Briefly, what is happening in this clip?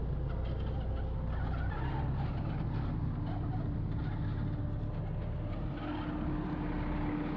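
U650 tractor's four-cylinder diesel engine running steadily under load while pulling a row cultivator.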